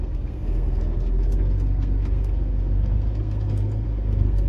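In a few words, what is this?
vehicle engine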